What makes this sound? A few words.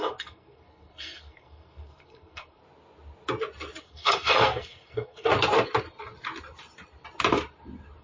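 buzzer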